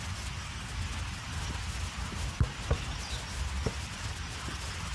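A football kicked hard about two and a half seconds in, followed a third of a second later by a softer thud as the goalkeeper stops it.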